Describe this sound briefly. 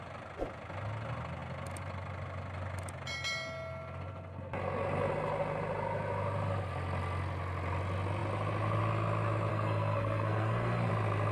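Diesel engines of a JCB 3DX backhoe loader and a Mahindra 585 DI tractor running steadily.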